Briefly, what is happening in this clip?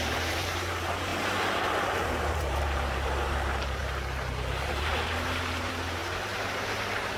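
Nissan truck engine revving and easing off as it drives through mud puddles, with a steady rush of water and mud spraying.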